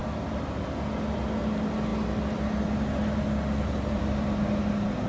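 A steady low mechanical hum with a low rumble under it. It grows a little louder about half a second in and eases near the end.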